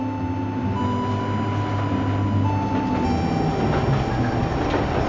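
Diesel railcar of the metre-gauge Chemins de Fer de Provence running along the track: a steady engine hum under wheel and rail noise that grows a little louder. A run of sharp clicks from the wheels comes near the end.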